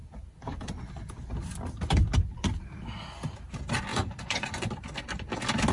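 Irregular plastic clicks and knocks from a replacement 2014 Toyota Venza sun visor and its mount being pushed and fitted into the headliner, with a heavier thump about one and a half seconds in.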